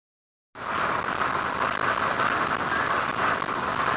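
Steady road and wind noise inside a moving vehicle, starting suddenly under a second in after a short silence.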